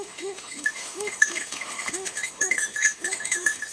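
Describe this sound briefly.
Beagles giving tongue on a hare's scent.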